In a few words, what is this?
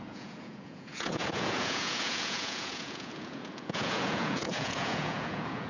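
fireworks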